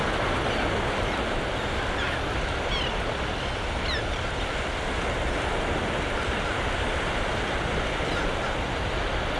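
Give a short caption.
Gentle surf washing on the beach with wind rumbling on the microphone, a steady even wash. A few brief, faint high calls from the resting flock of shorebirds come through now and then.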